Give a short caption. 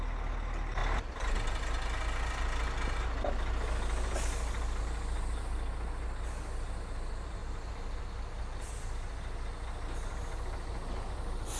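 Heavy diesel truck running close by.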